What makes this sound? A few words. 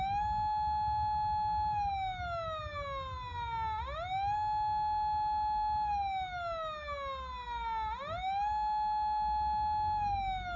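police siren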